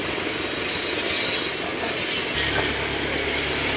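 Outdoor background noise with a steady low rumble, which grows stronger about two and a half seconds in.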